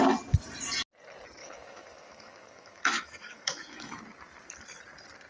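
An aluminium cooking-pot lid is handled with a loud clatter at the start. Then a spoon clicks and scrapes a few times in the pot as the frying potatoes and aubergine are stirred, over a faint sizzle.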